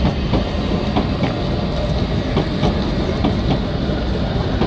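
Oslo Metro MX3000 subway train rolling slowly past the platform: a steady low rumble with sharp wheel clicks over the rail joints every few tenths of a second, and a faint high whine.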